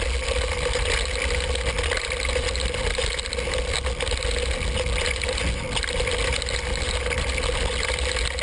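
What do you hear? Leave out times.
Mountain bike riding fast down a dirt forest trail, heard from a camera clamped to the handlebars: a steady low rumble with rattle and tyre noise, and a few sharp knocks from bumps in the trail.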